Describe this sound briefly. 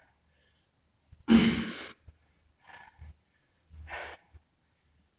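A man breathing hard from intense exercise.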